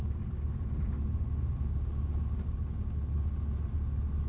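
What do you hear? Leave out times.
Tecnam P2002JF light aircraft's Rotax 912 four-cylinder engine and propeller running steadily, a deep even drone heard inside the cockpit.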